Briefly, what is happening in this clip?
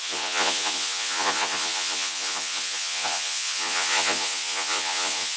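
Lamb chops searing in hot oil in a frying pan.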